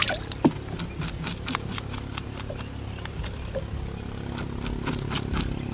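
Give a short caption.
A run of sharp knocks and clicks from handling a knife, wooden cutting board and frying pan on the floor of a wooden boat.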